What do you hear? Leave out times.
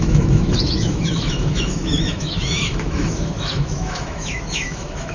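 Pigeons' wings flapping, with many short, high chirps from small birds over them.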